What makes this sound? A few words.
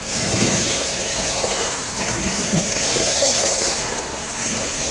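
lake waves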